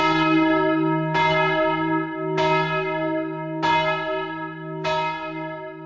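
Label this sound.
church bell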